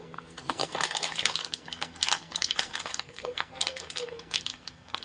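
French bulldog eating a treat from a bowl close up, chewing with a rapid, irregular run of crunchy clicks that thins out near the end.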